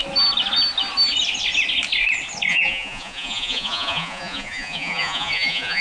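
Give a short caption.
Several songbirds chirping and singing in a steady spring chorus.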